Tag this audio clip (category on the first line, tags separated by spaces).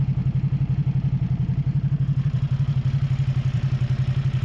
Sound effects > Other mechanisms, engines, machines
Ducati Supersport